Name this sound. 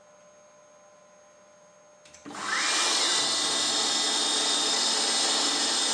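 milling machine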